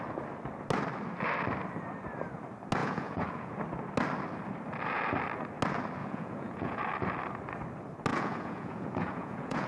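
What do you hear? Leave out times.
Fireworks display.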